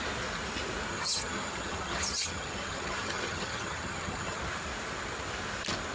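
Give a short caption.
Steady high-pitched insect drone in the background, with a few light clicks and two short scraping rasps as thin wire is twisted and handled around a bamboo tube.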